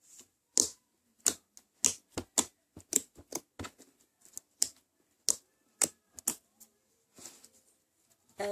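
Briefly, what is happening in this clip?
Foam-bead slime squeezed and stretched by hand.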